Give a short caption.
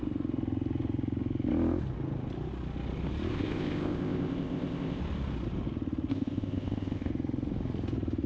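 Enduro dirt bike engine running under load as it is ridden, its note wavering with the throttle and dipping briefly a few times, with a few sharp knocks.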